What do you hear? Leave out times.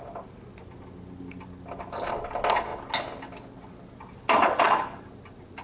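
Steel machine-skate parts and ball bearings being handled and set down on a metal workbench.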